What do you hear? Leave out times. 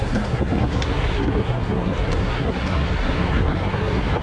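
Heavy wind buffeting on the microphone of a bike-mounted camera riding at race speed: a loud, steady rush strongest in the low end, with constant small gusts.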